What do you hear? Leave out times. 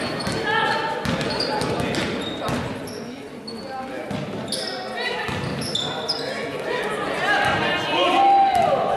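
A basketball bouncing on a sports hall floor during live play, with players' and spectators' voices calling out, all echoing in the large hall.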